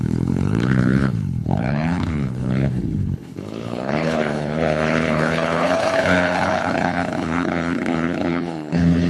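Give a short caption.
Kawasaki pit bike's engine revving up and down again and again as it is ridden around a dirt track, with short lifts off the throttle, its rear wheel running on a bare rim.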